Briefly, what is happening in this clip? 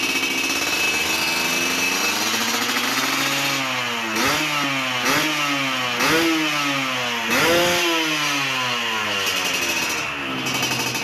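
Yamaha RX-King two-stroke single-cylinder engine revving on the stand through an aftermarket upswept expansion-chamber racing exhaust with a Ninja-style silencer.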